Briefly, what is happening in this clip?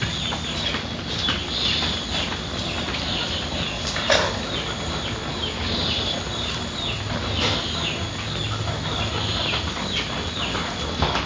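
Birds chirping faintly with short, high, repeated calls, along with scattered light clicks.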